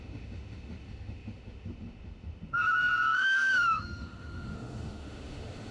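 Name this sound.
train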